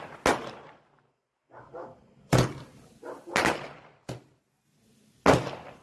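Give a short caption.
Flashing Thunder firework candle by Mega Banger firing shot after shot.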